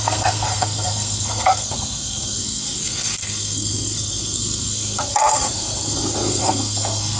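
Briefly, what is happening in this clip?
Thin metal stove panels clinking, tapping and scraping as they are handled and slotted together into a small rocket stove.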